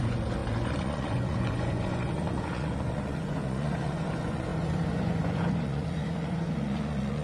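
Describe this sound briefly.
Helicopter running steadily close by as it comes in and settles onto a landing pad.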